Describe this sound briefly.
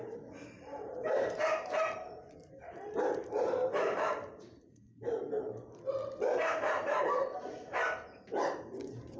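Dogs barking repeatedly in bouts of quick barks, with short pauses between bouts.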